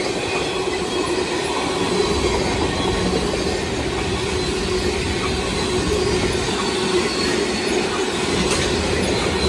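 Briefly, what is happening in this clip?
Freight train's covered hopper and tank cars rolling past on the rails: a steady rumble and clatter of steel wheels, with a steady squealing tone from the wheels running through it.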